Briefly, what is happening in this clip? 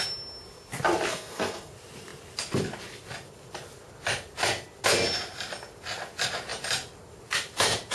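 Hammer blows on a screwdriver set in a notch of a chainsaw clutch, knocking the clutch round to unscrew it while the piston is jammed with rope.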